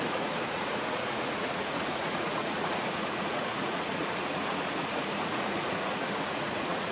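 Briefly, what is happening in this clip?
Shallow mountain river pouring over a low weir in small falls into a pool: a steady, even rush of water with no change.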